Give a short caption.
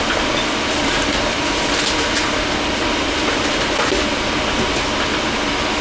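Handling noise from objects being moved and set down on a hard surface.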